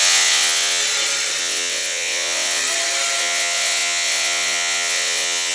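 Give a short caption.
Electric drill boring into a wall.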